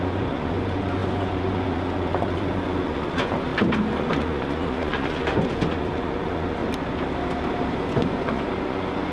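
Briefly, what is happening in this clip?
Diesel engines of a Liebherr R950 SME crawler excavator and a Volvo articulated dump truck running steadily as the excavator dumps soil and stones into the truck's body, with scattered knocks of stones landing in the bed.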